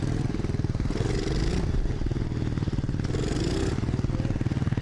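Dirt bike engine running hard under the rider, its pitch rising twice as the throttle opens, about a second in and again past three seconds.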